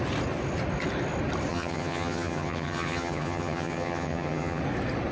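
Steady rush of river water flowing over rocks, with a few faint ticks now and then.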